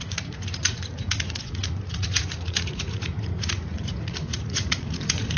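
Plastic infinity cube fidget toy being flipped over and over in the hands: many quick, irregular plastic clicks and clacks as its hinged blocks fold open and snap together.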